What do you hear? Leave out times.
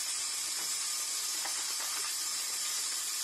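Bathroom faucet running steadily into a sink, a steady hiss of falling water, with a few faint clicks and splashes as soapy hands are rubbed together under the stream.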